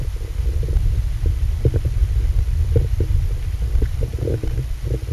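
Muffled low rumble of water movement and handling noise, picked up by a camera held underwater, with scattered soft knocks.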